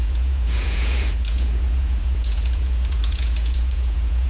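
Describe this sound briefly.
Typing on a computer keyboard: irregular keystrokes in short bursts with pauses between them, over a steady low hum.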